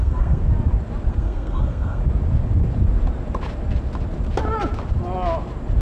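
Tennis ball struck by rackets during a doubles rally, with a sharp crack of a hit about two-thirds of the way in, followed by players' short shouted calls, over a steady low rumble of wind on the microphone.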